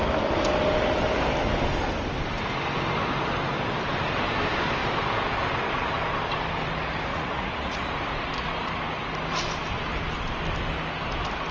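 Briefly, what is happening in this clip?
Traffic on a snow-covered city street: a steady rumble of cars.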